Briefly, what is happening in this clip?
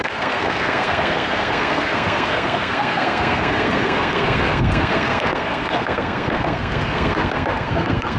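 Steady outdoor background noise.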